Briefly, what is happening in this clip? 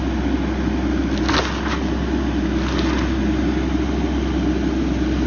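Komatsu mini excavator's diesel engine running steadily, with scattered knocks and scrapes in the later part.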